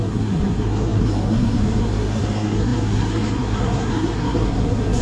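Caterpillar 432F2 backhoe loader's diesel engine running steadily under load, with a steady hydraulic whine, heard from inside the cab as the backhoe arm is worked. A short hiss comes near the end.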